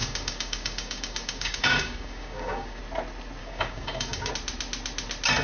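Gas stove burner being lit: the piezo igniter clicks rapidly, about nine times a second, in two runs. Each run ends in a sharp louder burst.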